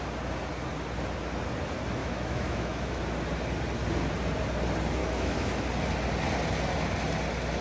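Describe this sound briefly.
Maize dehulling and degerming machine running: a steady loud mechanical rush with a low, even motor hum underneath.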